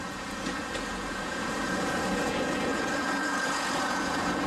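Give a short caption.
Diesel multiple unit approaching and passing close by.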